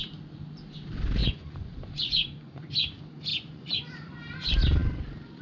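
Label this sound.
sparrow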